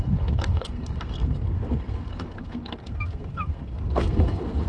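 Steady low rumble of a fishing boat at sea, with wind on the microphone and scattered small clicks.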